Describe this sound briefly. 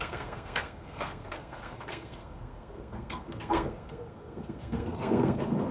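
Mechanical handling noises from a wind-up horn gramophone.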